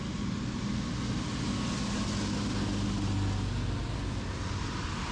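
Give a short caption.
Road traffic: several cars pass one after another, their tyre noise swelling and fading, over a low steady engine hum.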